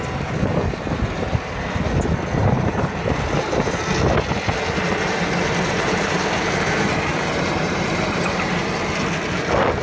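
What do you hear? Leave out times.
An engine running steadily.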